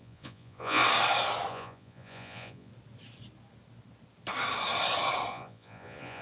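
A man's heavy breathing from exertion while lifting a weight: two long, forceful exhales about three and a half seconds apart, with shorter, softer breaths in between.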